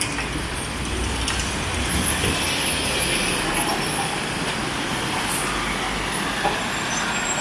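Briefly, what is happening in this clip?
City street traffic.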